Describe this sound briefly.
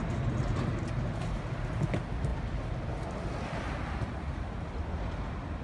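Steady low outdoor rumble, like traffic or wind on the microphone.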